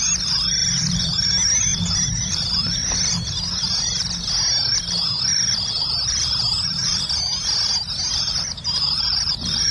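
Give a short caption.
Common swift nestlings in a nest box peeping constantly: a thin, high chatter, much of it coming from the young in the neighbouring box. A low dull rumble runs underneath.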